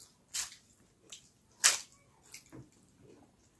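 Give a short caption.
Close-up eating sounds: irregular crunching as crisp papad is bitten, with wet chewing and lip smacks of eating dhido and chicken curry by hand.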